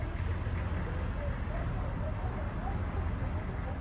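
A motor vehicle engine idling with a steady low rumble, with faint voices over it.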